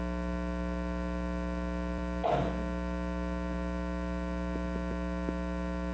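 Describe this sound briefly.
Steady electrical mains hum in the recording.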